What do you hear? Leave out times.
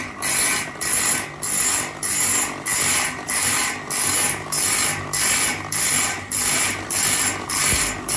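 Electric grinding wheel sharpening a bandsaw blade one tooth at a time.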